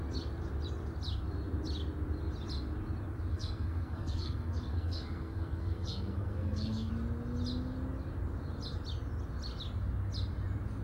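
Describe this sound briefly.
Birds chirping outdoors.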